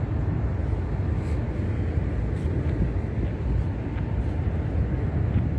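Low, irregular rumble of wind buffeting the microphone of a hand-held phone carried on a walk.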